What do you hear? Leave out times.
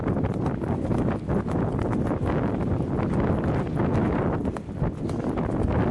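A horse's hoofbeats on grass at cross-country pace, picked up by a helmet camera on the rider, over a steady low rumble.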